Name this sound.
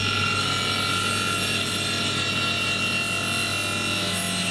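table saw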